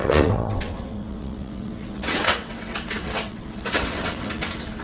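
Plastic bag of edamame crinkling and crackling as it is handled, in short bursts from about two seconds in, over a steady low hum. There is a brief clunk near the start.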